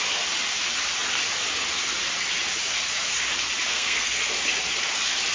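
Steady rushing noise of water, even and unbroken, with no separate drops or splashes standing out.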